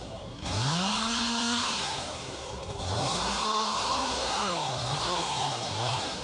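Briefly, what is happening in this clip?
Two-stroke chainsaw cutting palm fronds, revved up and let off again and again.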